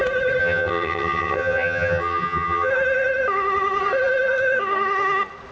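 Ambulance's two-tone siren from an approaching ambulance, alternating a high and a low note about every two-thirds of a second. It cuts off suddenly about five seconds in.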